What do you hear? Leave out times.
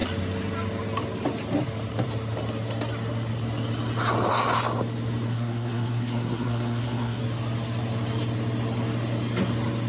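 Hose-fed gas torch burning steadily over a constant low hum as its flame heats a tin can.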